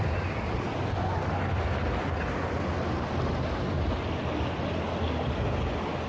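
Steady outdoor background noise with wind rumbling and buffeting on the microphone.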